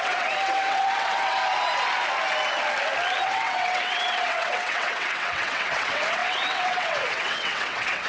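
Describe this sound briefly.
Studio audience applauding steadily, with voices in the crowd calling out and whooping over the clapping.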